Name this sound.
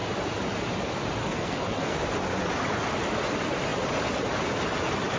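river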